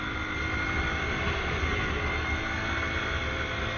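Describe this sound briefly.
Dirt bike engine running as the bike is ridden.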